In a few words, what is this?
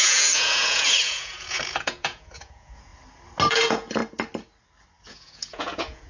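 power tool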